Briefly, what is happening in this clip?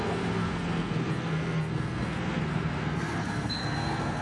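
Roadside street ambience of passing traffic with people's voices.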